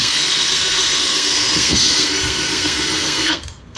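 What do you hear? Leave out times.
Makita cordless drill running in bursts as it drills out small bolt holes.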